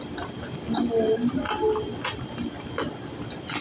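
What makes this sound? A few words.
chewing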